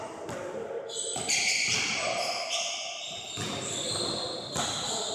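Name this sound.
basketball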